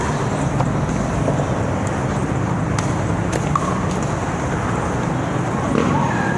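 Steady outdoor city background noise with a low traffic hum and a few light clicks.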